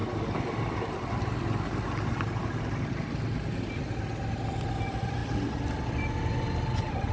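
A motor vehicle's engine running steadily, a continuous low hum under even mechanical noise, with a faint thin whine in the middle.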